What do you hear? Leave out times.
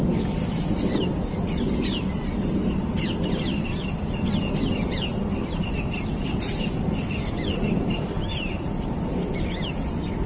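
A steady high-pitched insect trill over a low outdoor hum.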